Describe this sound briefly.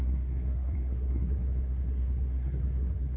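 Class 170 Turbostar diesel multiple unit running, heard from on board: a steady low drone from its underfloor diesel engine along with running noise, with faint clicks throughout.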